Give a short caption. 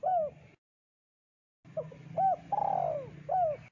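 Spotted dove (tekukur) cooing: several phrases of short coos, each closing on a longer coo that falls in pitch. Between phrases the sound cuts out to complete silence a few times.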